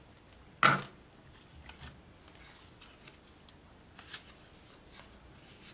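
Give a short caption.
Small tabletop handling sounds during watercolour work.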